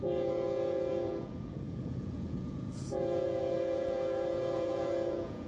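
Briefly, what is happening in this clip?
Diesel freight locomotive's air horn blowing for a grade crossing: five blasts, the last three long, short, long, over the steady rumble of the approaching train.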